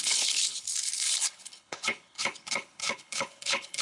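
Kitchen knife working a brown onion on a wooden chopping board: a crackly rasp of the dry papery skin being cut and peeled for the first second and a half, then quick even strokes of the blade through the onion onto the board, about four a second.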